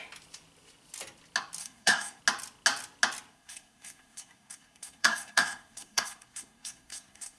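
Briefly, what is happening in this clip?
A 3/8-inch ratchet with a 19 mm socket clicking as it works the engine coolant temperature sensor loose.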